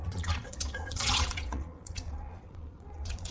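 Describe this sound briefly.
Water dripping and trickling at a kitchen sink, with scattered light clicks and knocks of utensils or dishes.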